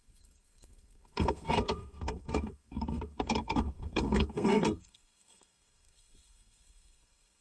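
Footsteps and handling noise of a person coming up close to a trail camera over stony ground. The crunching and clattering is loud and irregular and lasts about three and a half seconds, starting about one and a half seconds in, with a single small click near the end.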